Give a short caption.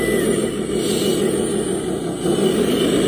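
Motor of a radio-controlled model wheel loader running while it drives and pushes dirt, its pitch rising and falling again and again.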